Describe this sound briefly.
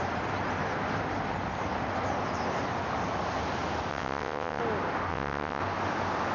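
Steady din of city road traffic: an even rushing noise with a low rumble underneath.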